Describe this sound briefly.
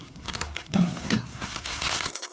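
Plastic crinkling and tearing as a plastic courier bag is cut open with scissors and the bubble wrap inside is handled, in dense irregular crackles.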